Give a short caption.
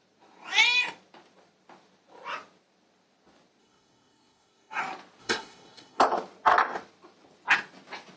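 Domestic cat meowing.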